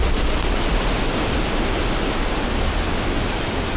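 Steady outdoor background hiss with a low rumble underneath and one faint click about half a second in.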